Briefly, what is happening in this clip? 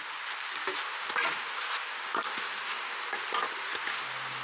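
Axe striking and splitting seasoned firewood logs, over a steady hiss.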